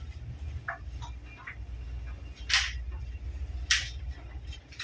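Low steady rumble of the tugboat's diesel engines, heard inside the wheelhouse. Two brief sharp noises come about three and four seconds in.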